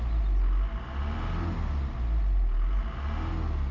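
Tata Xenon pickup's diesel engine idling on its first cold start after about eight months standing: a steady low running sound that swells and eases slightly every second and a half or so.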